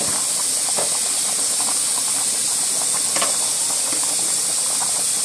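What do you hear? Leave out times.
Steady steam hiss from a pot of pasta water at a rolling boil. A few knocks of a nonstick skillet being lifted off and set back on a glass-top stove cut through it.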